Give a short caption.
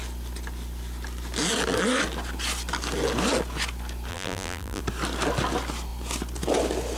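Camping gear being handled: scattered rustles, scrapes and clicks as a swag strap is worked and a zippered soft bag is opened and rummaged through.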